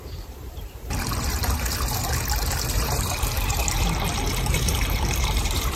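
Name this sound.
stream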